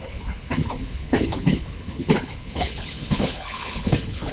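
Passenger train running along the track, heard from aboard: a steady rumble with the wheels clacking over rail joints. About three seconds in, a loud high rushing hiss joins it.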